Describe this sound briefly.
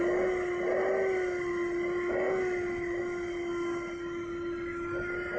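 Cheap 12-volt car vacuum cleaner switched on.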